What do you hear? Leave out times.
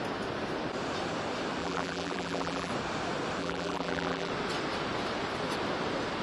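Steady rushing of white-water river rapids in the Bhote Koshi gorge far below.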